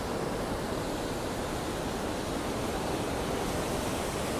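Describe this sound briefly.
Rough ocean surf washing and breaking close around the listener, a loud, steady rush of white water with no let-up.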